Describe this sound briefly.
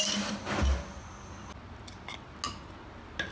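Metal tongs and a serving ladle clinking and scraping against clay handi pots: scattered sharp clicks and clinks.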